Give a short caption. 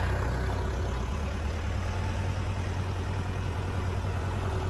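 Diesel tractor engine idling steadily with a deep hum.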